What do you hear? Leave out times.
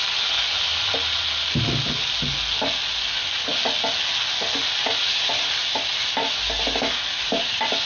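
Onions and vegetables sizzling as they fry in oil in a metal pot, stirred with a spoon that knocks and scrapes against the pot again and again.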